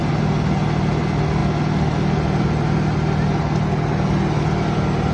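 Engine idling sound, a steady, even low hum and rumble that does not change in pitch or level.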